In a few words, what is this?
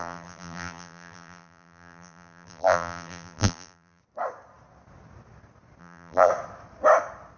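dog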